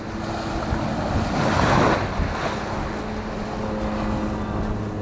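Wind buffeting the microphone over waves washing on the shore, swelling in a gust about one and a half seconds in, with a faint steady low hum underneath.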